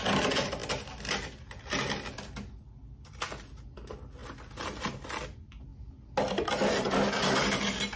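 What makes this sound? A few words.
freezer frost scraping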